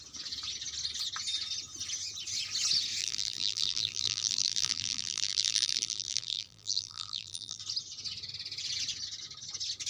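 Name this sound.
birds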